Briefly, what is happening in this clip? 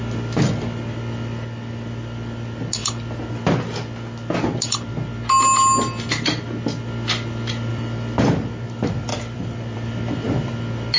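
Metal tools and copper heater elements being handled and set down on a wooden workbench.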